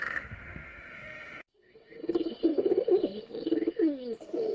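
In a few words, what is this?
farm animals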